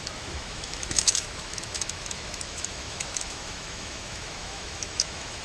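Scattered light metallic clicks and clinks of via ferrata gear, carabiners and lanyards against the fixed steel cable, chain and rock, with a sharper click near the end, over a steady rushing background noise.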